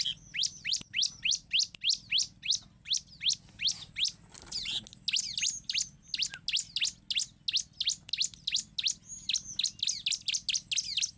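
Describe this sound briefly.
Bar-winged prinia (ciblek) singing: rapid runs of sharp, high chirps in fast bouts, with scattered single notes and pauses in between.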